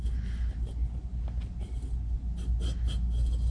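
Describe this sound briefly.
Valve grinding compound being worked from a tube's nozzle around a valve in an aluminium cylinder head. Faint handling clicks over a low steady hum.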